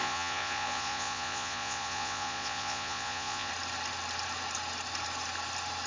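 New plastic float-and-rod ballcock fill valve refilling a toilet tank: a steady hiss of water through the valve with a thin steady tone over it, and the refill tube's stream splashing into the rising water.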